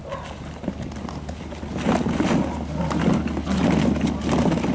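Vizsla puppies scrambling in a plastic paddling pool full of hollow plastic ball-pit balls, with the balls knocking and clattering together. The clattering is quieter at first and becomes busy and louder from about two seconds in.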